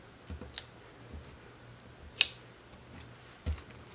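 Hands handling cardstock pieces and pressing adhesive foam dots onto them: a few scattered light clicks and ticks, with a soft thump about three and a half seconds in.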